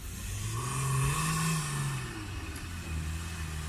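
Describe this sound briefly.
Off-road 4x4 engine revving on a rock-crawling course.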